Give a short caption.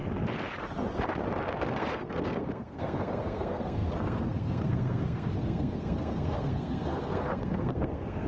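Wind buffeting the microphone while riding along an open road.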